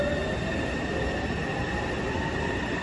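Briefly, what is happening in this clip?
Taipei Metro train pulling out of an underground station: a steady rumble of the wheels on the rails, with a whine from the traction motors that rises in pitch as it accelerates, getting gradually louder.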